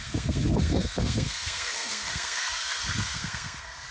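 Wind buffeting the microphone in uneven low rumbles, heaviest in the first second and a half and again near the end, over a steady hiss of cross-country skis gliding on packed snow.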